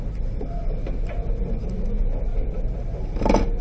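Steady low hum of room tone, with one short knock about three and a half seconds in as a hand comes down on the paper worksheet.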